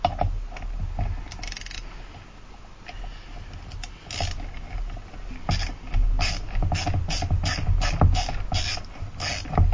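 Phillips screwdriver backing a screw out of a kayak's rudder mount: sharp clicks, a few at first, then about three a second over the last five seconds, over low handling noise.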